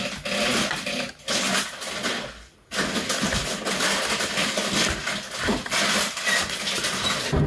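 Light rustling and scraping with small clicks as metal tweezers and fingers work at tape and a fragile flat cable inside an open laptop, pulling gently against its metal shield. There are two brief pauses, at about one and a half seconds and just before three seconds.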